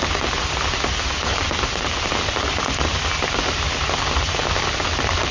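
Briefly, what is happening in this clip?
Steady rain falling on tree leaves and grass, a constant hiss with many separate drops heard as small ticks.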